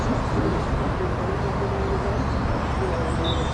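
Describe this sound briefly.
Outdoor ambience.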